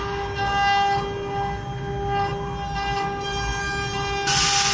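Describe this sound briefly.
CNC router spindle whining at a steady high pitch while its bit carves a relief into a wooden board, the cutting noise swelling and fading as the head moves.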